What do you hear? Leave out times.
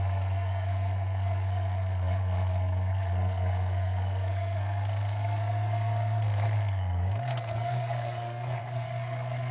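Open-wheel formula race car's engine running at moderate, part-throttle speed, heard from on board: a steady low drone that rises and falls in pitch.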